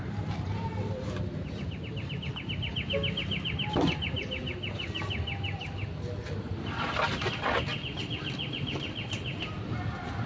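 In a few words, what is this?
rooster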